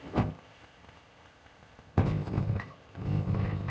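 Glider's landing wheel rolling fast over a grass field. There is a single thump about half a second in, then from about two seconds in a loud, rough rumble with jolts as the wheel runs over the uneven ground.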